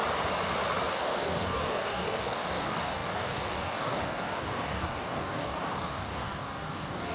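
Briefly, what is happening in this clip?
A train crossing a railway viaduct overhead, a steady rumble.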